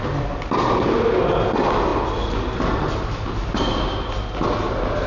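Tennis ball struck by rackets and bouncing on an indoor court during a rally: sharp pops about once a second, the loudest a little under two seconds in, each echoing through the large hall.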